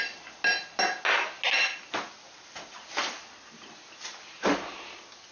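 A metal fork scraping and clinking against a dinner plate of curry. About six quick strikes come in the first two seconds, then a few scattered clinks over the next three.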